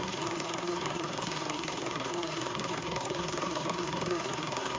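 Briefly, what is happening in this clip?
Steady running hum of a film projector over a constant hiss, with two unchanging tones and no other events.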